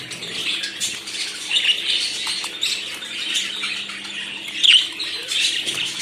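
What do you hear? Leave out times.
Pet budgerigars chattering in their cage: a continuous stream of high chirps, squawks and warbling, with a few louder, dense buzzy stretches.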